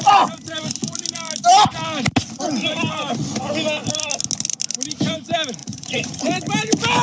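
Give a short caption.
A man's voice groaning and crying out in pain without clear words, close to a body-worn microphone.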